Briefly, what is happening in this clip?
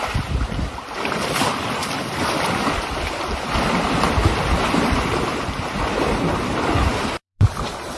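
Wind buffeting the microphone outdoors.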